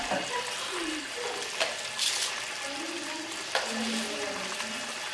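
Plov zirvak (carrots, onions and meat in broth) bubbling steadily in a large aluminium pot, with a couple of faint clicks.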